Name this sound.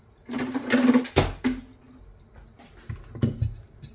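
helping hands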